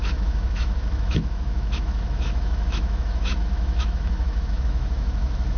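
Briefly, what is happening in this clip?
Mercedes G63's V8 idling steadily.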